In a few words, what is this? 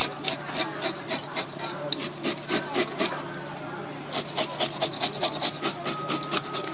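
fish scaler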